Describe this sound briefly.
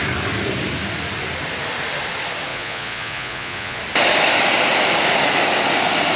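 Jet kart's gas turbine engine.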